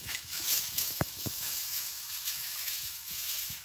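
Raw chicken pieces being worked by hand in a bowl of wet seasoning-and-milk marinade: soft wet squelching with scattered small clicks, the clearest about a second in.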